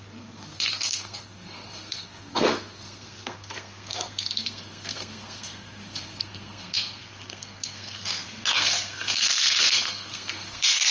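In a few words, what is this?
spinning tops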